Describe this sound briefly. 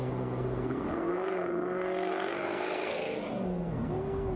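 In-cabin sound of a Chevrolet Camaro ZL1's supercharged 6.2-litre V8 driving in traffic.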